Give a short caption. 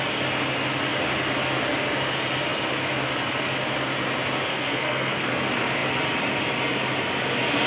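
Steady roar of a glassblowing studio's gas-fired glory hole burner and blowers, over a constant low hum.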